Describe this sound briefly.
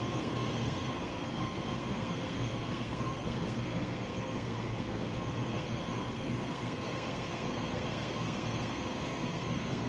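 Taiwan Railways EMU3000 electric multiple unit moving along an underground station platform: a steady, echoing rumble of wheels and running gear with a faint steady whine.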